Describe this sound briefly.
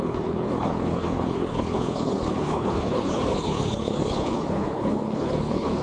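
Petrol go-kart engine heard from the driver's seat, running hard and rising and falling in pitch as the kart accelerates out of corners and lifts off into them, with a couple of brief high squeaks.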